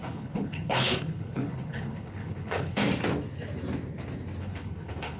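A few knocks and clicks of equipment being handled on a table, with a brief rustle a little over half a second in and one sharp, loud knock a little over two and a half seconds in, over a steady low hum.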